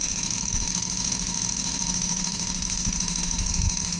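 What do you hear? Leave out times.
Small metal model Stirling engine running steadily, its piston and flywheel mechanism making a fast, even mechanical ticking clatter.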